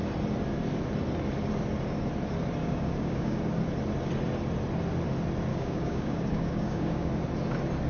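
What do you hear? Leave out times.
Steady low mechanical hum over a faint even outdoor haze, with no voices.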